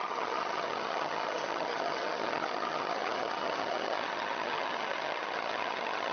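American Pacemaker engine lathe running steadily with its headstock spindle turning a steel workpiece. The sound starts abruptly and holds at one level, a dense mechanical noise with several steady whining tones from the gearing.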